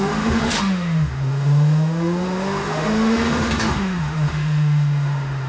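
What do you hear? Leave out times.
Turbocharged Opel Astra four-cylinder engine heard from inside the cabin under hard acceleration.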